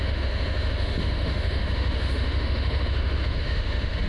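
Motorcycle engine running steadily at low revs as the bike rolls along slowly, its low hum under a steady haze of wind and road noise.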